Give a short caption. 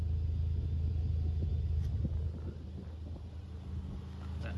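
A car engine idling close by: a steady, even low hum.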